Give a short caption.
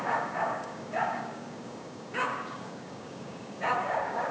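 A dog barking, five barks at irregular intervals.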